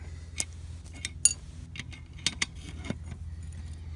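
Short steel chain clinking as it is handled and hooked onto a winch's steel stake bracket, with a long steel nail knocking against the links: about six sharp metallic clicks spread across a few seconds.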